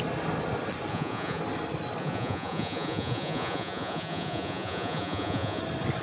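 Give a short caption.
Marina boat hoist's motor running with a steady hum as it lowers a boat into the water.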